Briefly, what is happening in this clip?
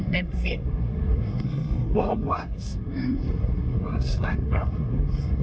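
Car cabin road and engine noise while driving, a steady low rumble, with a person talking over it.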